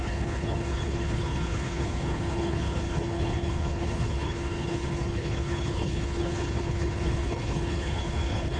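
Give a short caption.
Helicopter engine and rotor noise heard from aboard the aircraft: a loud, steady drone with steady whining tones over it.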